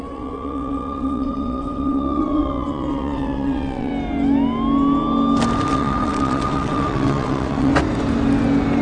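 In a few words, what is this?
siren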